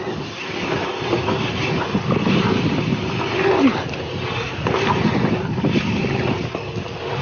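Mountain bike rolling fast over a packed-dirt jump trail: a steady rumble of knobby tyres on dirt, with rapid rattling and clicking from the bike's chain and parts.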